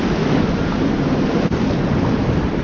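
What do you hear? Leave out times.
Rushing whitewater of a Ganges rapid churning around the raft, a steady roar of water with wind buffeting the action-camera microphone.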